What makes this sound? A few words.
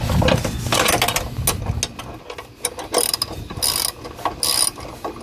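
ratchet wrench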